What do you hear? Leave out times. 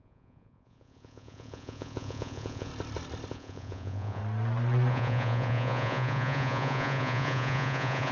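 Two-stroke paramotor engine, a Vittorazi Moster, fading in and throttling up to a steady high-revving run.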